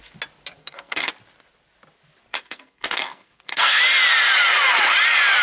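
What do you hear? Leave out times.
UTB 650 tractor's electric starter motor, jumped across its terminals with a screwdriver, cranking the cold four-cylinder diesel at −15 °C in four bursts: one brief.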